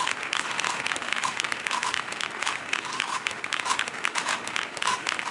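Crowd applauding: dense, steady clapping that keeps up without a break.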